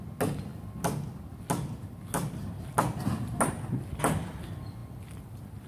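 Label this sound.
footsteps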